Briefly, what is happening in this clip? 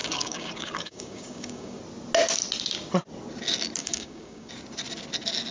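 Liquid poured from a bottle into a small cup, coming in several splashy runs.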